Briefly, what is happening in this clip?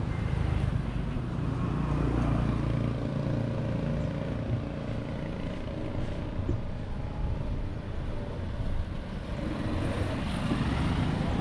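Steady low rumble of street traffic and road noise.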